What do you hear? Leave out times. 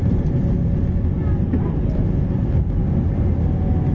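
Cabin noise of an Airbus A321 on its takeoff roll and liftoff: the jet engines at takeoff thrust make a loud, steady rush with a deep rumble beneath and a steady tone on top.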